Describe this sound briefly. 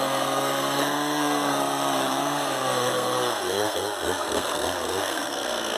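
Stihl two-stroke chainsaw cutting into a log, its engine speed rising and dropping back several times as it is throttled into the cut and eased off.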